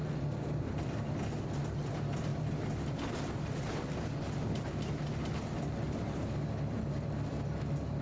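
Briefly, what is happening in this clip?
Scania L94UB city bus with a Cummins ISB diesel running under way, heard from inside the cabin with steady engine drone and interior rattles.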